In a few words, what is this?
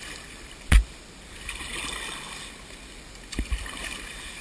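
kayak paddle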